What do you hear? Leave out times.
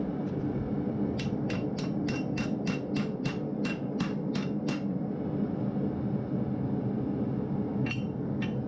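Hand hammer striking a red-hot half-inch steel bar over the anvil horn to bend it into a ring.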